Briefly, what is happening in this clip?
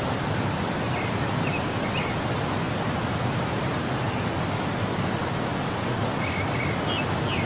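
Steady rushing of a waterfall.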